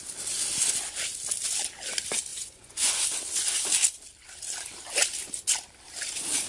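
Hand tool chipping and scraping at ice and packed snow around an ice-fishing hole, in repeated gritty scraping strokes with sharp clicks between them.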